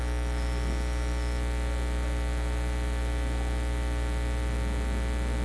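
Steady low electrical mains hum with a faint high-pitched whine above it.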